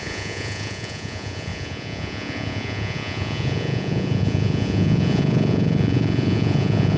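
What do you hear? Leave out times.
Motor vehicle engines running.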